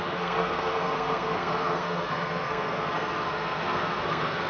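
Pilatus PC-6 B2-H4 Turbo Porter's PT6A turboprop engine and propeller running at low power as the plane rolls out after landing: a steady drone with a stack of held tones.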